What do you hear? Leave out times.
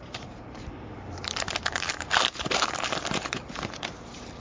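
A stack of paper baseball cards being flipped through by hand, the card stock sliding and rubbing against itself.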